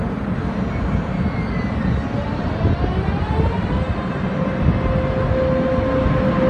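Taiwan Railways EMU500 electric multiple unit pulling away from a station: its traction motor whine rises in pitch about one and a half seconds in and then levels off, over a steady low rumble.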